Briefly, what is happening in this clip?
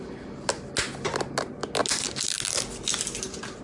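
Scattered handling noises.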